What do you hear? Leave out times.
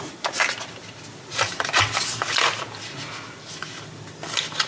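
Hands handling a cardboard box and its paper and plastic packaging: bouts of rustling, scraping and small knocks.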